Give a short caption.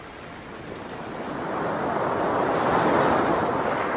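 Ocean surf: waves washing in.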